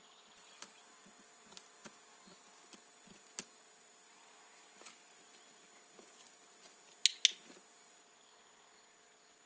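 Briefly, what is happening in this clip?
Puppy moving about in a cardboard box, making scattered soft knocks and scrapes on the cardboard, over a faint steady hum.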